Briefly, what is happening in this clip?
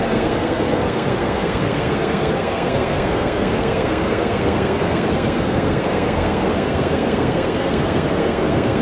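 A fast-flowing creek running high over boulders and small rapids: a loud, steady, unbroken rush of water.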